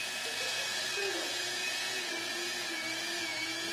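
Vacuum cleaner motor running with a loud rushing whine. The pitch wavers a little as the suction is loaded, then slides down as the motor winds down near the end.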